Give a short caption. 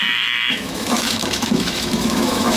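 Scattered light clicks and taps as rice cakes are handled on a plastic-lined metal tray.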